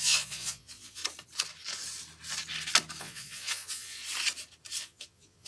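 Patterned paper being folded along its score lines, crinkling and rustling, with a bone folder scraping over the folds to crease them. Scattered short rustles and scrapes with a few sharp clicks.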